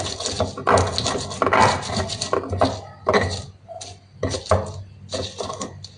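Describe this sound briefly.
Stone pestle grinding and pounding chili, shallots, garlic and salt in a stone cobek into a spice paste: repeated scraping and knocking of stone on stone, with a few brief pauses.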